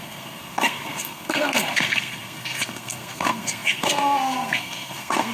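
Tennis balls struck by racquets and bouncing on the court in a practice rally, with a sharp hit roughly every second. Short falling-pitch sounds come between some of the hits.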